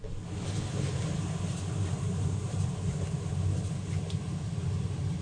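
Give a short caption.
A steady low rumble with a hiss above it, starting just as the scraping stops, with a few faint ticks over it.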